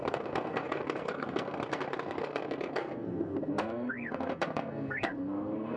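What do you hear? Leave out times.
A modified Proton Satria's engine being revved hard through its exhaust.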